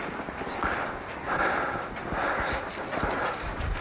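Footsteps of a man walking across a platform: a run of soft, irregular thuds.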